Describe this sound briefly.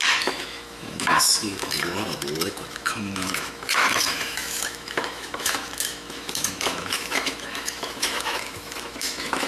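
Kitchen knife scraping and clicking against a geoduck's shell as the shell is cut and pried away from the body on a cutting board, in irregular clicks and short scrapes.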